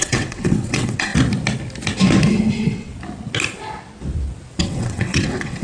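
Irregular small clicks, taps and scrapes of hands working a copper jumper wire onto the screw terminals of plastic electrical sockets on a board.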